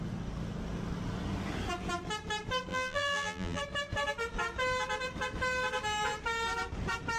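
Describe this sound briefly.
Bus telolet: a Basuri multi-tone air horn on a coach playing two tunes of quick stepped notes.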